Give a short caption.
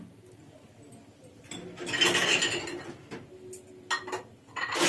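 Small steel tempering pan clinking and scraping against a gas-stove grate as it is shifted.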